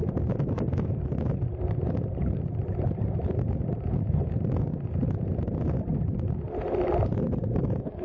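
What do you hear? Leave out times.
Muffled underwater wash and rumble on the camera.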